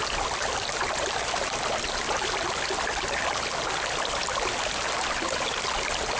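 Water running steadily, a trickling, splashy hiss with small scattered drips.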